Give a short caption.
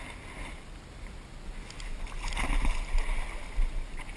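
Water sloshing and a paddle stroking through the water around a stand-up paddleboard.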